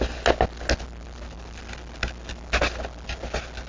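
Scissors snipping through a sheet of printer paper: a quick run of sharp cuts in the first second, then fainter, scattered snips later on.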